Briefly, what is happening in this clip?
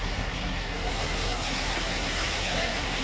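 Steam locomotive 60007 Sir Nigel Gresley, a three-cylinder LNER A4 Pacific, moving slowly and working steam. It is heard as a steady, loud hiss over a deep rumble, with no distinct beat.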